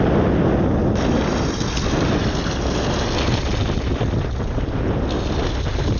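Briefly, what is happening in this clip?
Steady wind noise buffeting the microphone aboard a sportfishing boat at sea, with the noise of the boat and water beneath it.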